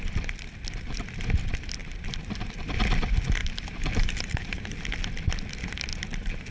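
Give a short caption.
Mountain bike riding fast down a snowy, rocky trail: tyres crunching over snow and stones, with a constant rattle and frequent knocks through the bike. Under it runs a low rumble of wind buffeting the onboard camera's microphone.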